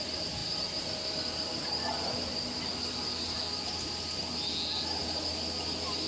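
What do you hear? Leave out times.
Crickets chirring in a steady, high-pitched chorus that holds unbroken, over a faint low hum.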